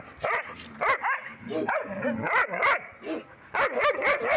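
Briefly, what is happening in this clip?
Dogs barking and yapping in a play-fight, a black-and-tan dog barking at two scuffling puppies.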